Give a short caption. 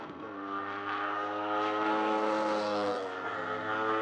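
Wolf GB08 Thunder sport-prototype passing at speed, its Aprilia RSV4 1,000 cc V4 superbike engine at high revs.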